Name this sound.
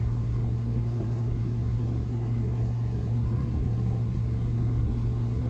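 bus engine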